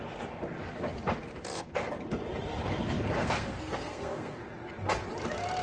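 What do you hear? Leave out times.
BT electric reach truck's motors whining as the control lever is worked.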